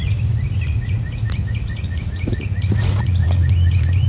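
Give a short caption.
A gloved hand rustling and scraping through loose potting soil in a tipped plastic container, with scattered soft clicks.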